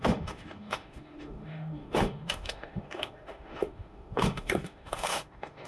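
Splitting maul striking a dry ponderosa pine round, with sharp cracks as the wood splits; the loudest strike comes about one and a half seconds in. Then the split pieces knock and clatter as they are pulled apart by hand.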